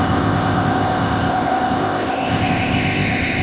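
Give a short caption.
EmiControls MFT35-H firefighting turbine (a fan-driven water-mist cannon) spinning up and spraying.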